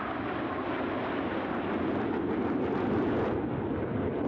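Jet noise from a formation of KAI T-50B Golden Eagle trainers flying past, a loud steady rush whose pitch slides slowly lower as they go by.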